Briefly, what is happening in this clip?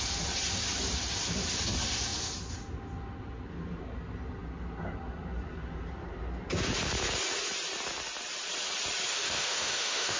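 Shower water spraying in a Sunrise Express sleeper-train shower.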